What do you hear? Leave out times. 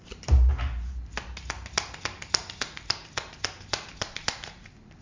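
Tarot deck being shuffled by hand: a run of quick, uneven card clicks.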